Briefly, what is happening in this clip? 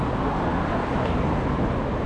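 Street traffic noise.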